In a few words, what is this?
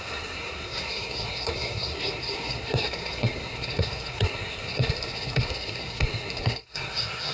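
hobby knife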